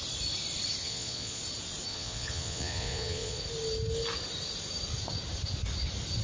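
Steady high-pitched insect chirring, with a few soft low bumps in the second half and a brief low tone midway.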